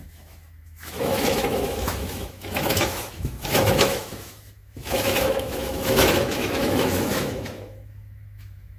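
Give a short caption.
A new sheet-metal rocker panel being handled and slid into place against a pickup's rocker: light knocks and rubs.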